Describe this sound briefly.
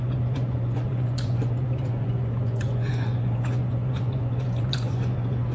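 Close-miked chewing of a mouthful of sushi with the mouth closed: soft wet smacks and clicks at irregular moments. A steady low hum runs underneath.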